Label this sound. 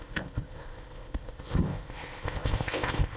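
boat deck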